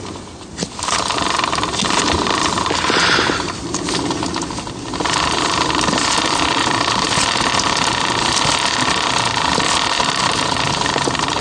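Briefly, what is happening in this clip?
Front wheel of a 2003 Honda XR80R spinning freely on its hub: a steady mechanical whirring with a light rattle and ticking from the hub and drum brake. It fades and picks up again several times.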